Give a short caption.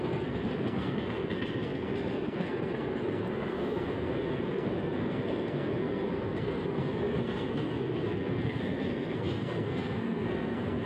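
LHB passenger coaches of an electric-hauled train rolling past at close range: a loud, steady noise of steel wheels running on the rails, with some clickety-clack over the rail joints.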